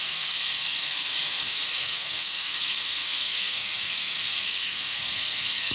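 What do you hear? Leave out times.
Sawmill machinery running steadily.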